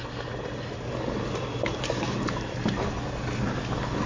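Wooden spoon stirring chili in a large steel stockpot, with faint scattered knocks and scrapes, one sharper knock about two seconds in, over a steady low hum.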